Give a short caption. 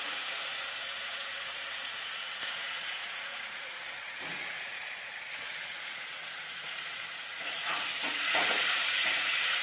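Chicken and onions sizzling as they fry in a kadai, with a metal spatula scraping and knocking against the pan now and then.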